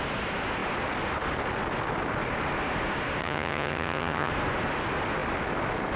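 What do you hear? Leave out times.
Airflow rushing over the microphone of an E-flite P-47D Razorback RC warbird in flight, with the steady hum of its Cobra brushless electric motor and propeller underneath.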